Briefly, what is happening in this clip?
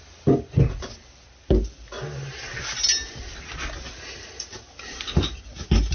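A knife whittling softwood cut from a 2x4, paring and shaving it in short scraping strokes, with rubbing and the knocks of the wood and tools on the work board.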